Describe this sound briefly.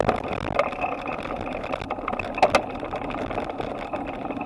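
Bicycle riding heard through a handlebar-mounted camera: steady rolling road noise with frequent rattles and knocks over bumps.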